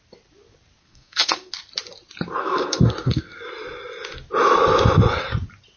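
A man blowing out two long, heavy breaths through an open mouth, after a few sharp mouth clicks: huffing against the chili burn of a Carolina Reaper tincture just dropped on his tongue.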